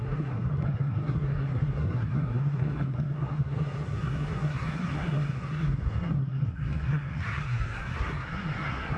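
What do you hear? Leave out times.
Wind rushing over a helmet-mounted camera's microphone in skydiving freefall, a loud, steady rush of air that starts as the jumpers leave the airplane door.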